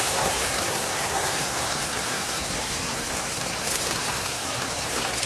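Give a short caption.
Tomato and beef stew simmering hard in a skillet: a steady sizzling and bubbling as the sauce reduces. A faint steady low hum runs underneath.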